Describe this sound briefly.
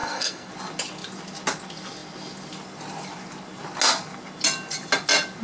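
Knives and forks clinking and scraping on dinner plates as food is cut, in scattered light clicks.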